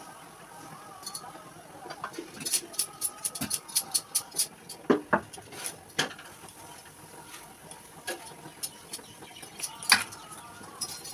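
Cooking a paratha on a flat pan over a gas burner: scattered light clicks and scrapes of a utensil working the bread, bunched into two busy spells, with three sharper knocks against the pan around the middle and two-thirds of the way through.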